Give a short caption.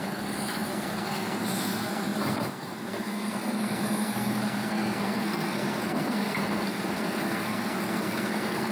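Garbage truck's diesel engine running while its side-mounted cart tipper lifts, dumps and lowers a trash cart.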